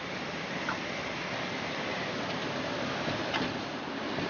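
Steady vehicle noise, an even rumble and hiss, with two faint short squeaks: one about a second in and one past three seconds.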